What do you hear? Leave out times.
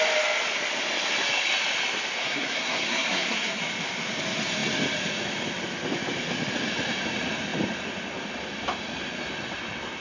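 An electric locomotive passes close by.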